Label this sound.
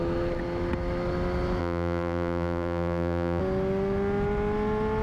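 motorcycle engine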